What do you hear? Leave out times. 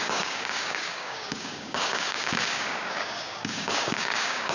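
Aerial fireworks going off one after another: a dense, unbroken stream of sharp pops and crackling bursts.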